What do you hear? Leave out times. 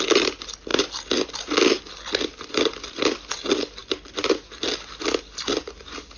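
Close-up crunching and chewing of thin discs of hard clear ice, bite after bite.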